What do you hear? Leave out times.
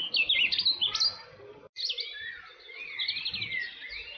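European robin singing.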